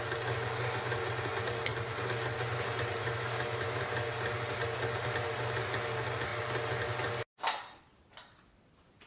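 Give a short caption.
KitchenAid Ultra Power stand mixer running steadily, its wire whip beating heavy cream and powdered sugar into whipped cream.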